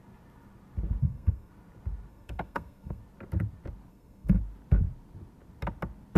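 Computer keyboard being typed on: about a dozen irregular keystrokes with dull thuds, starting about a second in. A single sharp click comes right at the start.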